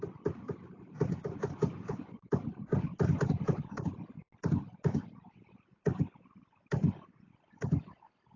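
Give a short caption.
Choppy, broken-up audio over a failing video-call connection: clipped fragments and clicks come in a dense run.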